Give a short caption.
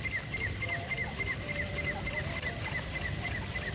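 Francolin giving soft, low clucking notes.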